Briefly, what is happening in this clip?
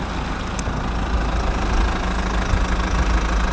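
Car engine running with road and tyre noise, heard from inside the cabin while driving: a steady low rumble with a few brief knocks.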